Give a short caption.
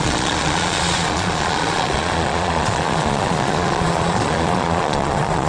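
A motorboat running past close by.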